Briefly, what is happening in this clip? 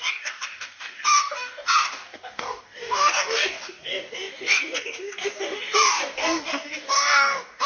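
A baby laughing hard in repeated bursts of high-pitched belly laughter, over and over.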